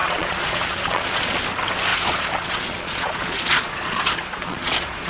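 Steady rushing of river water, an even hiss, with a few short sharp sounds scattered through it; the loudest comes a little past halfway.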